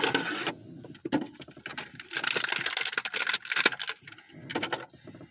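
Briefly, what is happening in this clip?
Plastic toy packaging crinkling and crackling as an action figure is worked free of it, in several spells with sharp clicks and snaps.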